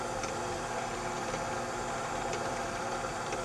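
Drill press running with no load, a steady motor and spindle hum, while the center drill turns above the workpiece.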